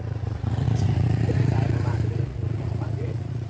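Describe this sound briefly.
A small motorcycle passing close by.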